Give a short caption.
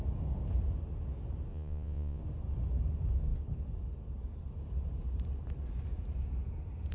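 Steady low rumble of road and engine noise heard inside a moving car's cabin.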